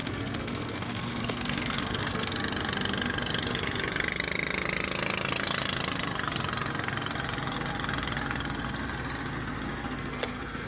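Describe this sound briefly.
Small passenger boat's engine running steadily under a continuous rush of water and wind.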